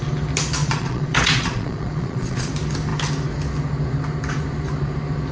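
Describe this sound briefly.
Scattered clicks and rustles of a plastic console trim piece and its vinyl wrap being handled, pressed down and set on a table with small tools, over a steady low hum.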